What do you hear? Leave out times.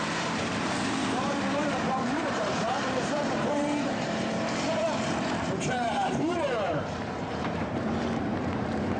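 Hobby stock race car engines running on a dirt oval, their pitch rising and falling as the cars accelerate and pass.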